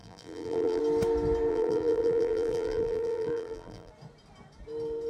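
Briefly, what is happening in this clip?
Steam locomotive's chime whistle blowing two long blasts, each sounding several notes at once, with a short gap between them.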